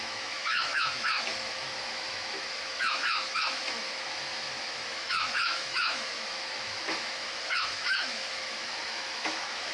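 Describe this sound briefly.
Chihuahua-mix dog barking in short, sharp yaps, mostly in quick runs of two or three, over a vacuum cleaner running steadily.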